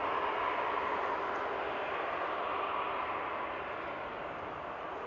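Airbus A350-941's Rolls-Royce Trent XWB jet engines running at taxi power: a steady jet rush that eases off a little over the last couple of seconds.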